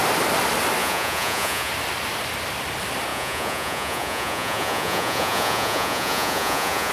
淡水區崁頂里, New Taipei City - the waves
at the seaside, Sound waves
Zoom H2n MS+XY + H6 XY
Tamsui District, New Taipei City, Taiwan, 5 April